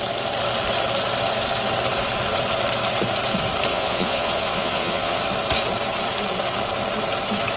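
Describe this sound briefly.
Tomato-and-onion curry base boiling hard in a steel pot: a steady bubbling with small scattered pops.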